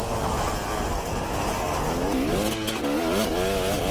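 KTM EXC two-stroke enduro motorcycle engine under way, its pitch rising and falling repeatedly with the throttle, heard from the rider's helmet over a low rumble of wind and engine.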